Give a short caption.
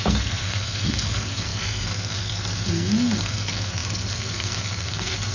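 Shrimp sizzling in oil in a nonstick frying pan, steady throughout, with a few sharp clicks and scrapes of a spatula stirring them. A steady low hum runs underneath.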